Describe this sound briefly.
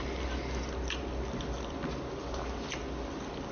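Eating rice by hand: fingers squishing and kneading rice on a plate, with scattered sharp little clicks, and chewing.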